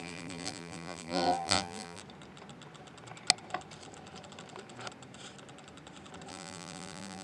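A few irregular clicks and knocks from walking with a handheld camera, over a faint steady outdoor hiss; the sharpest click comes about three and a half seconds in.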